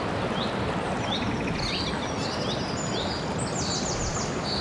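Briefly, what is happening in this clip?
Small forest stream running over rocks, a steady rush of water, with birds calling over it.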